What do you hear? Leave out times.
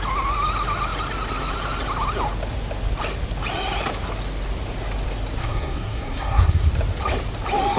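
Brushless electric motor of a Traxxas Stampede RC truck whining in repeated spells as the throttle is worked, the pitch rising and falling. Short bursts of tyre noise and knocks come in between as it runs over loose dirt and bumps.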